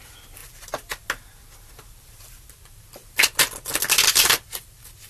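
A deck of tarot cards being shuffled by hand: a few soft taps and slides of the cards, then a quick, dense flutter of cards about three seconds in, lasting about a second and the loudest part.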